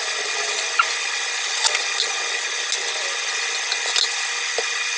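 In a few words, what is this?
cutting board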